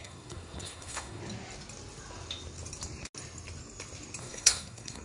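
Steel spoon mashing soft cooked pumpkin on a metal plate: faint squishing and scraping with light clinks of spoon on plate, one sharper clink near the end.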